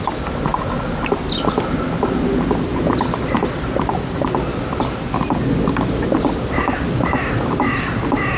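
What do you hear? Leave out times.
Engine oil glugging out of a large plastic bottle into a paper funnel in the engine's filler neck.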